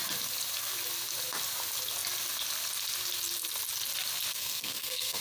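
Breaded chicken pieces deep-frying in hot oil: a steady sizzle with a few sharp crackles.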